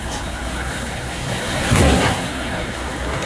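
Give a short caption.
A car engine idling with a steady low rumble. A few short knocks and clicks stand out over it.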